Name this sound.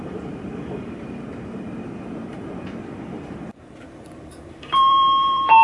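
train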